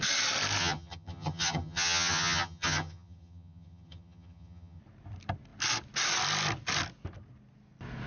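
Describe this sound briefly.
Cordless impact driver driving 50 mm batten screws into pallet timber, in three runs of rapid hammering clatter with short pauses between.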